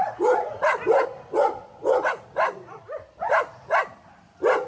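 Several dogs barking in quick, uneven succession, about three barks a second, with some barks overlapping.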